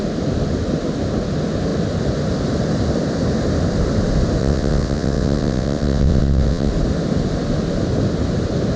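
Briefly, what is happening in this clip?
Strong wind buffeting the microphone.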